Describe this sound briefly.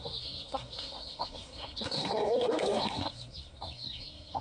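A brood of chicks peeping continuously in high, rapid chirps.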